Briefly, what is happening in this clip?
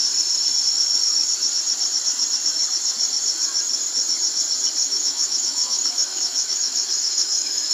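Insects chirring in a steady, high, rapidly pulsing drone.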